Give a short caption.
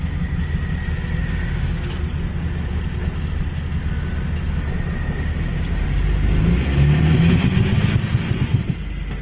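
Rock-crawler buggy's engine running at low revs while crawling over boulders, revved up in short surges several times as the rig climbs.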